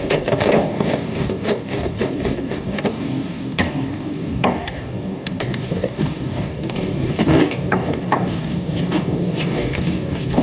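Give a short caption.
Hands and a hand tool working on a car's plastic and rubber air intake duct and hose clamp in the engine bay. Irregular clicks, scrapes and rubbing go on throughout.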